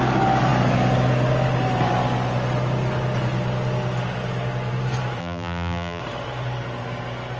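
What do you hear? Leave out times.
Kubota tractor's diesel engine running steadily under load while it pulls a cultivator through dry soil.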